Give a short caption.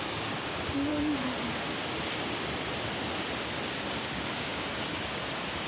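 Waterfall rushing steadily.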